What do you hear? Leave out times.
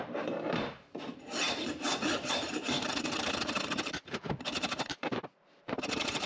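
Coarse hand file rasping back and forth through the rusty eye of an old axe head, taking the rust down to clean metal.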